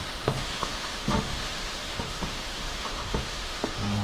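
Diced salted fish deep-frying in hot oil in a wok over medium heat, a steady sizzle. A wooden spatula stirs through it, with scattered light knocks and scrapes against the pan.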